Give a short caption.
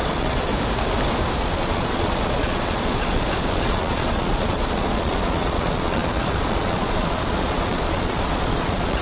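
Cicadas buzzing in one steady, unbroken high-pitched drone with a fine fast pulse.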